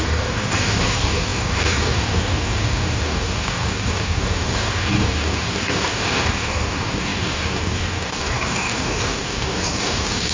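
Thick egg roast masala sizzling steadily in a metal kadai over a gas flame, with a few light scrapes of a steel spoon as it is stirred.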